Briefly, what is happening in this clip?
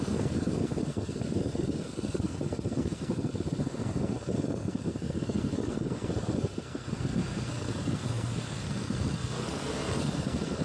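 Motorcycle running as it rides along, with a steady low rumble.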